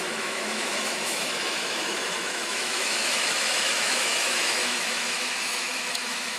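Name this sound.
train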